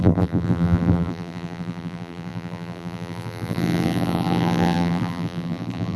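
Motorcycle engine running on the move with a steady rapid beat. It drops quieter about a second in, then picks up louder again about three and a half seconds in.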